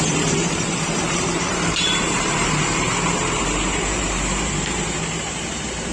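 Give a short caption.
Busy road traffic: vehicle engines running in a steady low din, with occasional brief horn toots.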